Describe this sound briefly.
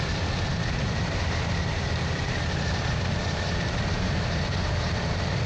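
Flex-wing microlight trike in cruise: its pusher engine and propeller drone steadily at a constant pitch, with a rush of wind across the wing-mounted microphone.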